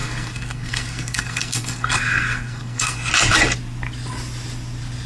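Handling noises from a thin plastic PET bottle: soft crinkles and light clicks, the loudest a short cluster of clicks about three seconds in.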